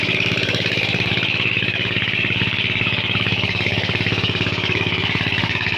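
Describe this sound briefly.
Walk-behind power tiller's single-cylinder diesel engine running steadily under load as it tills a flooded paddy field.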